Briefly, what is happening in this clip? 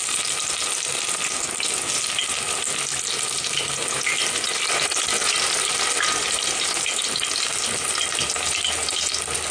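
Zucchini and carrot fritters frying in hot oil in a stainless steel pot: a steady sizzle dense with small crackling pops.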